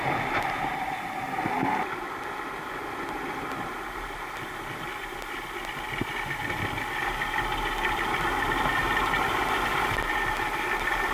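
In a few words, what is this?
outboard motor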